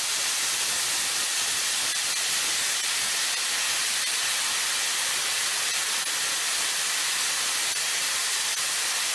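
Hypertherm handheld plasma cutter cutting through steel plate: a loud, steady hiss of the arc and air jet. The machine is set to the lowest air pressure at which it will still cut.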